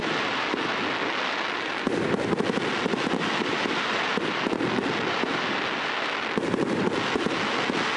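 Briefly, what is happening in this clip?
Large fireworks display: a continuous barrage of crackling and popping shell bursts.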